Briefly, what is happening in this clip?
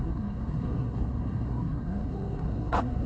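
Steady low mechanical hum like a running engine.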